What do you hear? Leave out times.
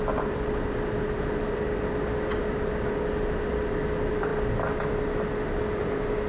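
Steady hiss with a constant mid-pitched hum, and a few faint clicks and rustles of fingers working the wires and tape on a taillight's capacitor.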